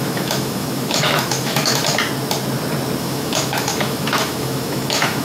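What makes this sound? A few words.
computer keyboard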